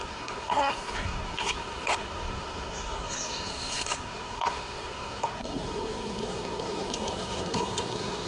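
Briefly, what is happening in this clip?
Knife cutting a potato on a wooden board.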